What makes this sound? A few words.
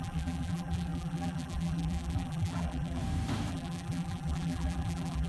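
kitchen machinery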